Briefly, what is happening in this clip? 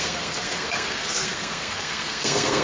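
Metal clinks and knocks as a steel connecting rod is fitted between the side plates of a bucket elevator frame.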